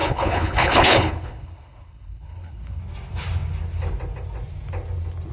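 Sliding car doors of a 1977 Zremb lift rumbling shut and closing with a thump about a second in. A low steady hum and light clicks follow.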